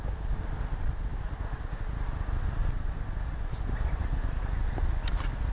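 Wind buffeting the microphone: a loud, gusty low rumble that rises and falls.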